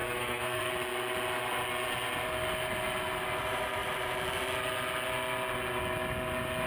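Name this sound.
paramotor engine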